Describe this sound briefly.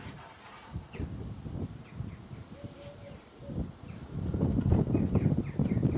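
Knocks and clatter of a wooden board and fittings being handled on a benchtop table saw that is not running, because it has no power.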